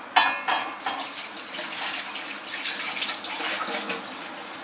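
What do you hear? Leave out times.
Rice and curry broth simmering in an aluminium pot on a gas stove, a steady fluttering bubbling as the water heats towards the boil.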